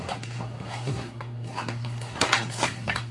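Clear plastic packaging of a fishing lure kit being handled and opened: scattered crackles and clicks of the plastic, over a steady low hum.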